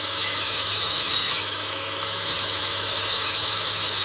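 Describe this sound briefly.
Electric grinder running with a steady hum while a knife blade is ground on the wheel: a harsh grinding hiss that breaks off briefly several times and resumes.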